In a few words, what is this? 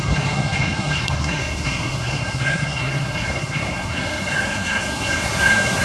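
crossing bell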